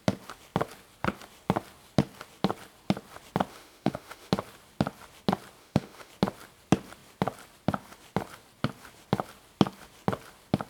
Sound effects > Human sounds and actions
footsteps, tile, fast walk
tile, foley